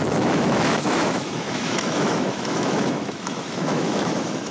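Wind buffeting the microphone and snow hissing under a rider going fast down a groomed slope, a loud rough noise that swells and eases every second or so.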